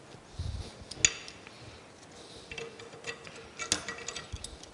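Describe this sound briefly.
Metal parts of a steam locomotive stoker engine's eccentric strap clinking and clanking as the two strap halves and their shims are handled and fitted back together. The clicks are scattered with a short metallic ring.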